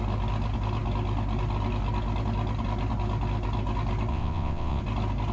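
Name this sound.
truck engine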